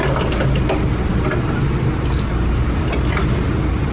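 Light clicks and ticks of hands working at a small plastic home sewing machine while threading the needle: several small clicks in the first two seconds, a few fainter ones later, over a low steady hum.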